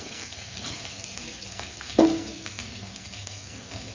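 Hot oil tempering of mustard seeds, cumin, curry leaves and green chillies sizzling steadily in a steel kadhai, with one brief knock about two seconds in.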